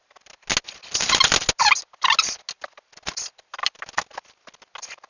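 Small metal parts and tools being handled, clinking against each other: a sharp click about half a second in, then a short clatter of clinks with a brief metallic ring, and lighter scattered clicks after.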